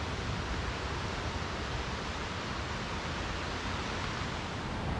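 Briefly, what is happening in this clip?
Wenatchee River rushing, running high with spring run-off.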